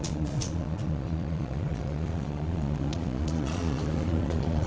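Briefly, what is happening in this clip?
Glass elevator cab travelling between floors: a steady low hum and rumble of the moving car.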